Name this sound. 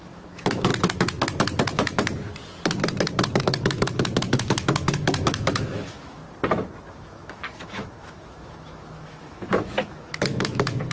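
hammering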